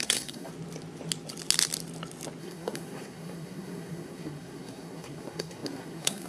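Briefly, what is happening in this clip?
Close-up chewing of fresh green leaf lettuce wrapped around food.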